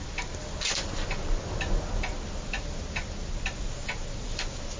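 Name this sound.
clock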